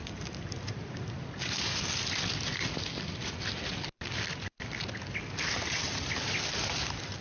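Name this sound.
leaf rustling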